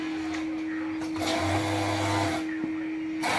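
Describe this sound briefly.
Jack industrial overlock (serger) sewing machine stitching cotton fabric.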